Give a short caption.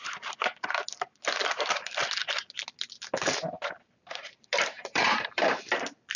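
Plastic wrapping on a trading-card box and its pack crinkling and tearing as it is unwrapped by hand, in irregular bursts of rustling.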